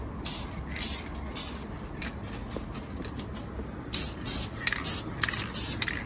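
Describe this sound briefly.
Aerosol spray-paint can (Dupli-Color) spraying paint onto a metal control arm in many short bursts.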